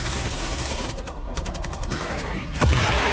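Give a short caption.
Rapid automatic gunfire in bursts.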